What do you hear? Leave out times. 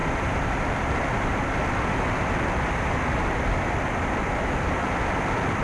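Bixler 2 model plane's NTM 1400kv brushless outrunner motor and 9x6 propeller running in flight: a steady electric whine over heavy wind rush on the onboard camera's microphone.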